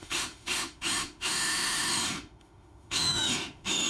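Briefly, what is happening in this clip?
Makita cordless drill-driver driving a screw into a bifold door frame. The motor whines in a few quick short bursts.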